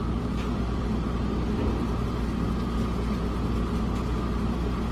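A steady low hum, with faint rapid ticking in the second half as pepper is dispensed over the vegetables in the slow cooker.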